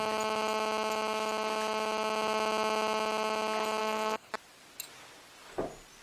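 Steady electrical buzz at one fixed pitch, rich in overtones, cutting off abruptly about four seconds in; a few faint knocks follow.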